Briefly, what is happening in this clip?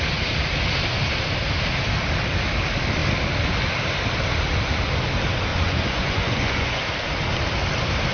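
Rushing water of the Niagara River rapids and the Horseshoe Falls, a steady loud wash, with wind buffeting the microphone as a low rumble.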